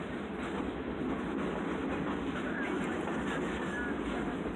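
Freight train of boxcars rolling past: steady noise of steel wheels on the rails.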